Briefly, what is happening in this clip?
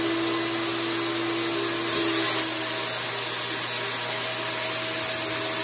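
Fuji Mini Mite 4 Platinum HVLP turbine running steadily, with the hiss of air and finish from the spray gun as a tray is sprayed.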